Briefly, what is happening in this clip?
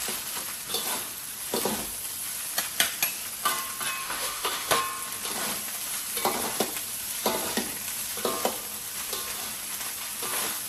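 Fried rice being stir-fried in a pan: a steady sizzle with a metal spatula scraping and knocking against the pan.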